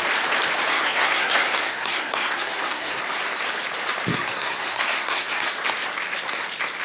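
Audience applauding: a room full of people clapping steadily, tapering off near the end.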